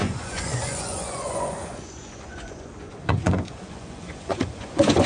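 Car rear door being handled: a click, a drawn-out squeaking slide, a thump, then a flurry of knocks and rustling as things inside the car are rummaged through.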